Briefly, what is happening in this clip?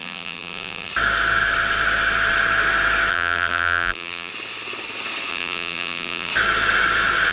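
CH-124 Sea King helicopter's rotors and twin turboshaft engines running loud and close.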